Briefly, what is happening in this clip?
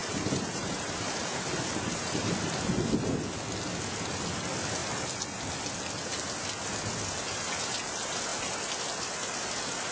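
Steady rain falling.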